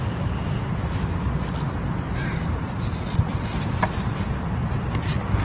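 Skateboard rolling around a concrete bowl: a steady low rumble from the wheels on the concrete, with a couple of short sharp clicks near the middle and brief scrapes. Harsh bird calls sound a few times in the background.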